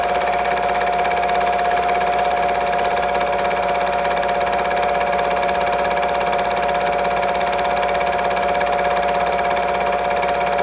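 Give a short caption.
A steady whine and hum with an even hiss beneath, unchanging throughout, with no separate sounds.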